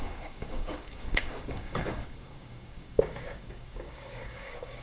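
Dry-erase marker writing on a whiteboard, a quiet scratchy rubbing, after a few sharp clicks and knocks in the first three seconds.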